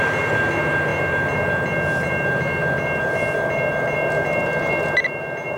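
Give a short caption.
Grade-crossing warning bells ringing steadily in an even, repeating rhythm over a low rumble.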